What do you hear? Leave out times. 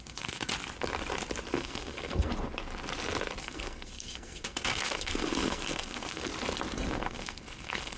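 Blocks of gym chalk crunching and crumbling: irregular crisp crunches and crackles.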